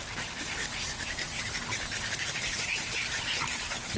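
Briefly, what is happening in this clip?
French bulldogs panting as they play, with scattered small clicks and rustles.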